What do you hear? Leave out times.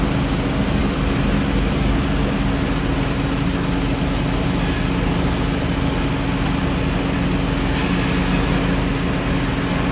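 EMD GP38-2 diesel locomotives, 16-cylinder two-stroke prime movers, running steadily at low throttle with an even hum as they creep along with a car.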